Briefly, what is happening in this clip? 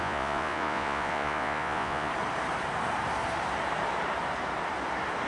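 Steady, even roar of distant engines.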